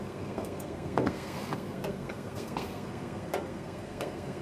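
A few faint, irregular clicks over quiet room tone: a stylus tapping on an interactive whiteboard screen.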